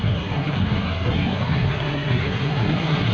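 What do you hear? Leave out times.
Street traffic noise at night: a small van's engine running as it drives by, over a steady rumble of road noise and background voices.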